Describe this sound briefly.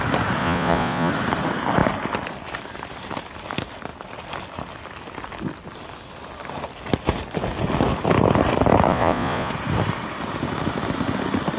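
Nylon stuff sack and its padded contents rustling and crinkling as they are crammed and pressed down by hand. There are three louder bouts of handling.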